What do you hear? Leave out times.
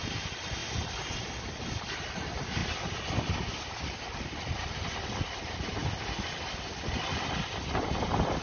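Brazing torch flame burning at the copper joints of a refrigeration compressor.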